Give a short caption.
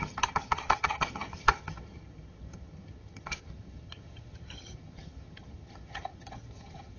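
Hand work on small metal parts: scraping, rubbing and scattered small clicks, with a few louder short knocks or swells spread through.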